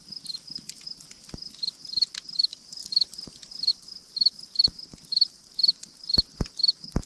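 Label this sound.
animal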